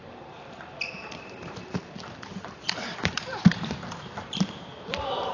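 Table tennis rally: the plastic ball knocking off rubber paddles and the table in an irregular run of sharp clicks, the loudest a little under three and a half seconds in. Short squeaks come from shoes on the court floor.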